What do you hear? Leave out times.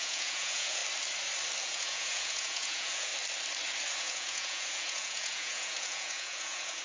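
Model train of a 189-series express running on plastic track.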